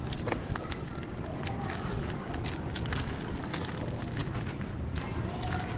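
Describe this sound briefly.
Dry cement chunks crushed and crumbled between bare hands: a continuous gritty crunching and crackling as lumps break apart, with powder and grit pouring through the fingers.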